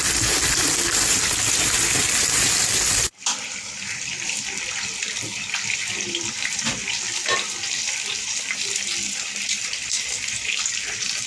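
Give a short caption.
Floured carp pieces frying in hot oil.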